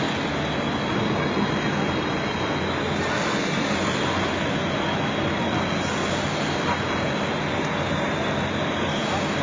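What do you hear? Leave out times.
Skip stranding machine running, with wire bobbins feeding aluminium wires into the strand: a loud, steady mechanical din.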